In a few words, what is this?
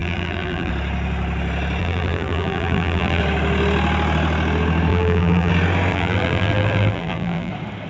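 tractor engine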